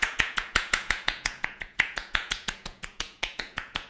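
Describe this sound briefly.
Rapid percussive massage strokes.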